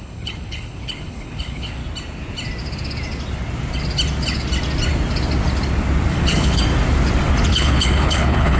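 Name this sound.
traffic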